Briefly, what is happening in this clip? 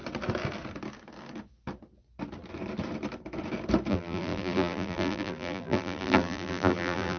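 Clear plastic blister trays of a boxed toy set being handled and lifted: irregular crinkling, clicks and taps of thin plastic.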